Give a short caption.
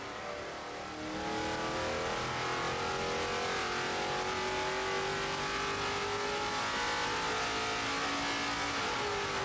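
6.4L Gen III HEMI V8 running on an engine dyno.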